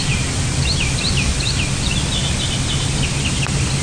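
Small birds chirping over a steady low outdoor hum, with a single sharp click of a putter striking a golf ball about three and a half seconds in.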